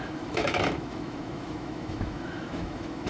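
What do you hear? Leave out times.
Kitchenware being handled and moved about.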